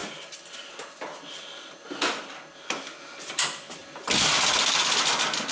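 Dell PowerEdge R710 server chassis and its steel sliding rack rails knocking and clicking as the server is set onto the extended rails. About four seconds in comes a metal scrape of about a second and a half, fading out, as the chassis slides on the rails.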